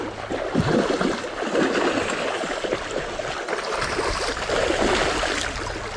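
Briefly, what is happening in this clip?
Shallow, clear stream rippling and trickling over a gravel bed.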